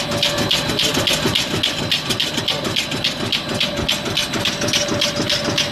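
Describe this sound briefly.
PVC corner-bead profile extrusion line running.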